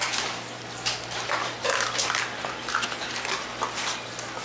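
A large dog chewing on a toy, making irregular clicks and crunches, with a few short squeaky blips about halfway through.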